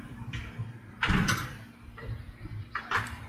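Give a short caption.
Handling noise around a glass soda bottle at a table.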